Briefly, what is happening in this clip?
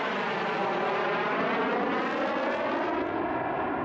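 CF-188 Hornet's twin General Electric F404 turbofans running in afterburner, loud, with a sweeping, phasing tone as the jet moves across the sky.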